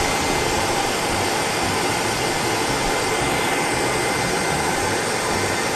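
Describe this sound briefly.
Shop-Vac wet/dry vacuum switching on and running steadily, with a thin high motor whine over the rush of air through the hose. There are a few brief knocks and rattles in the hose along the way.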